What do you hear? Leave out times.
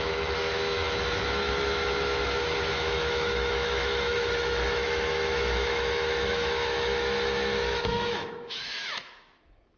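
Makita 18-volt cordless drill boring into a painted concrete-block wall.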